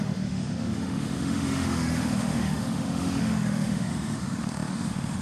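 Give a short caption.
A pack of racing karts with Briggs & Stratton LO206 four-stroke single-cylinder engines running on track.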